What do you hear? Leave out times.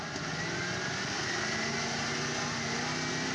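Modified off-road trial vehicle's engine running hard and steady under load as it crawls up a rock step.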